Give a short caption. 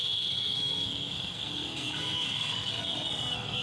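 Slow-moving street traffic.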